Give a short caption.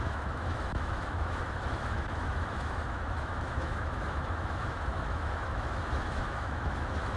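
Steady tyre and road noise with a low rumble, heard inside a vehicle's cabin cruising at highway speed on concrete pavement.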